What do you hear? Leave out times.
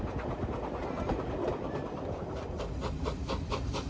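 Steam locomotive working hard at the head of the train, heard from a carriage window.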